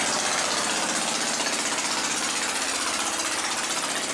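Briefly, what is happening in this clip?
Boat engines running as cargo boats and a steel barge push through the sluice gate against strong rushing, churning water.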